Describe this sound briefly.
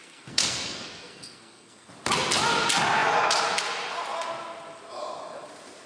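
Kendo fighters shouting kiai and striking with bamboo shinai, the sounds echoing in a large wooden-floored hall.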